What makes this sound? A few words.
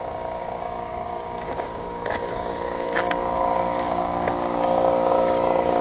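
heat pump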